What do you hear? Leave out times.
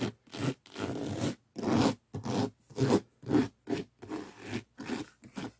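Fingers scratching and rubbing across the beaded surface of a finished diamond painting's resin drills, in quick repeated strokes.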